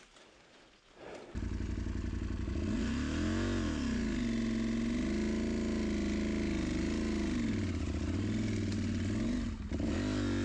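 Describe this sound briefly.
KTM Adventure motorcycle's parallel-twin engine running under way, its revs rising and falling with throttle and gear changes.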